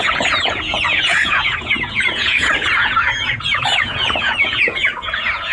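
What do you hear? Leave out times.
A flock of young ayam kampung super chickens calling constantly while crowding and jostling at feed: a dense chorus of high cheeping with clucks, and a few lower calls.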